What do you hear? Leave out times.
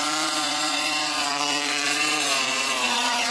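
Cox .049 two-stroke glow engine of a tether drag car running flat out with a high, steady buzz.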